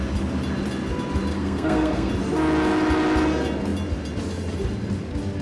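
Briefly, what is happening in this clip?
Union Pacific diesel locomotives passing with a steady low rumble, the air horn sounding a chord in several blasts.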